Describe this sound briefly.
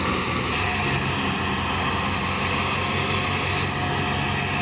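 Wheat thresher running at working speed, belt-driven by a Massey Ferguson 285 tractor's diesel engine under load.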